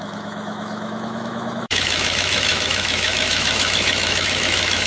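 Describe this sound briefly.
Tracked snowcat's engine running under load, its pitch rising and falling as it drives.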